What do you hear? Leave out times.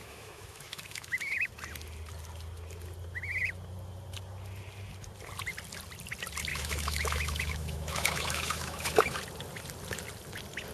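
Young ducks splashing and bathing in shallow muddy water.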